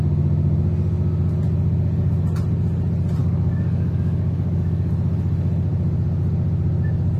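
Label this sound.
train engine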